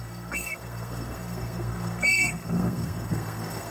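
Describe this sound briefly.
Short blasts on a red plastic safety whistle.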